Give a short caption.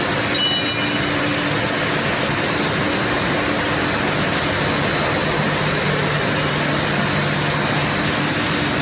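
Steady din of a plastic pelletizing production line running: electric motors and gear reducers with a constant high whine over a low hum.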